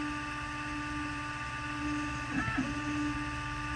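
Stepper motors of a home-built, GRBL-controlled cylindrical-axis laser engraver (a laser lathe) whining at a steady pitch as the machine engraves a dowel. The whine breaks briefly with a short chirp about two and a half seconds in, then carries on.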